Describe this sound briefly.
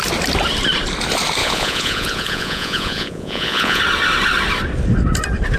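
Shallow bay water sloshing and splashing around a wading angler, with irregular short splashes over a continuous low rumble.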